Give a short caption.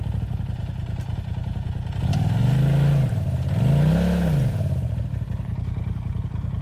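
Polaris RZR side-by-side engine idling.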